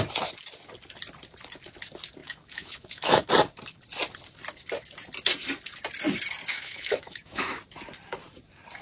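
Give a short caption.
Eating sounds in irregular bursts: spoonfuls of thick corn soup sipped and slurped, food chewed, and spoons clicking against glasses and bowls.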